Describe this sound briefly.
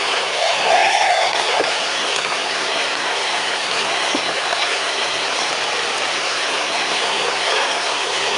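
Steady rushing forest background noise, even and unbroken.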